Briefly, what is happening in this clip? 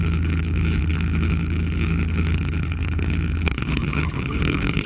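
Opel Ascona's engine idling steadily.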